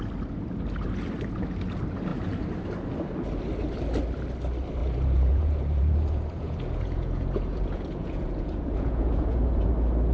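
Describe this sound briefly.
Sea water lapping and sloshing among concrete tetrapods.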